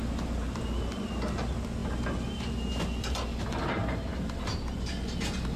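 Fishing boat's engine running with a steady low drone, with irregular clanks and knocks of gear on the deck.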